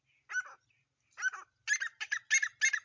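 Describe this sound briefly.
Grey francolin (titar) calling.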